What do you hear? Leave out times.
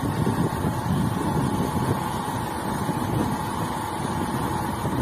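Wind rumbling on the microphone over a vehicle running steadily as it moves slowly along a road.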